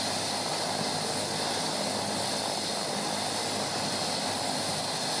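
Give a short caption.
Bell 427 helicopter's twin turboshaft engines and main rotor running steadily on the ground before takeoff, a steady turbine whine over rotor noise.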